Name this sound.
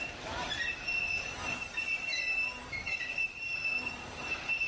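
freight train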